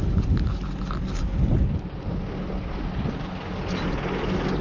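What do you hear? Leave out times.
Steady low rumble of an engine idling, mixed with wind buffeting the microphone, starting suddenly at the outset.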